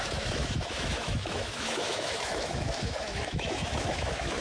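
Water lapping and trickling around a kayak on a calm river, with wind rumbling unevenly on the microphone.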